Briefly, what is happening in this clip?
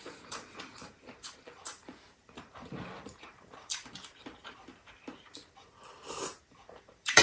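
Close-miked mouth sounds of a person eating rice and adobo octopus by hand: wet chewing and lip smacks in quick short clicks, and a sip from a glass.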